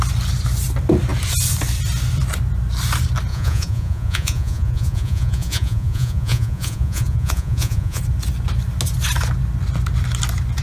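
Paper planner pages being pressed back onto the disc rings of a disc-bound planner: paper rustling with many small clicks, and one sharp knock about a second in. A steady low hum runs underneath.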